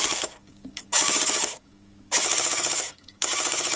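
Airsoft MP5 replica firing on full auto: four short bursts of rapid, evenly spaced shots.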